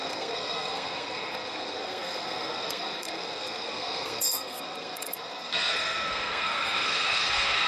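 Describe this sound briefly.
AH-1Z Viper attack helicopters running on the ground: a steady turbine whine over the rush of the turning rotors.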